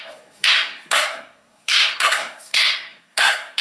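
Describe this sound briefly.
Practice sticks clacking together as partners strike in a double-stick drill.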